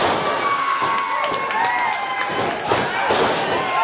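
A wrestler's body slamming onto the ring mat: several heavy thuds, the first right at the start and more about three seconds in, with spectators shouting and calling out.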